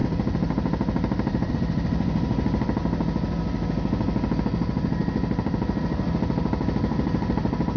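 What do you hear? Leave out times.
Helicopter engine and rotor noise heard from on board: a loud, steady drone with a constant hum, unchanging as the aircraft flies over the forest.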